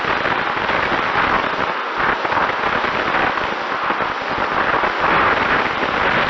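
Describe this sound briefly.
Wind rushing and buffeting over the microphone of a camera riding on a Mini Talon RC plane in flight. Underneath is a faint steady whine from its electric motor and propeller.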